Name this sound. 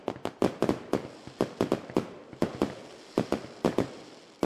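fireworks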